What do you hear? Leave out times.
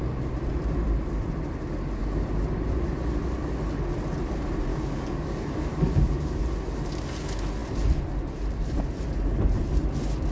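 Car driving along a city road: a steady low rumble of engine and tyre noise.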